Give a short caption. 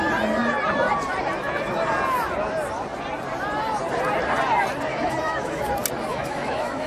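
Spectators in the stands chattering, many voices overlapping into a steady babble with no single clear speaker.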